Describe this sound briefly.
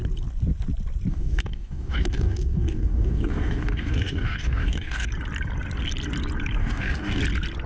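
Underwater sound picked up through a GoPro's waterproof housing: a low rumble of water moving past the housing with scattered clicks and crackles.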